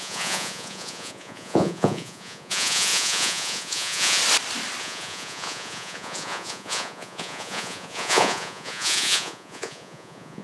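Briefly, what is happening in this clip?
Packing material being handled and pulled apart during unboxing: rustling and crinkling in repeated surges, with a few short knocks.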